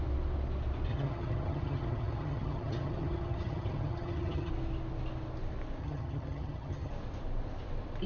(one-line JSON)
{"title": "berlin, in the bus, station lindenstraße", "date": "2009-05-11 09:46:00", "description": "inside a city bus - automatic female voice station announcement of the next station stop\nsoundmap d: social ambiences/ listen to the people - in & outdoor nearfield recordings", "latitude": "52.51", "longitude": "13.40", "altitude": "36", "timezone": "GMT+1"}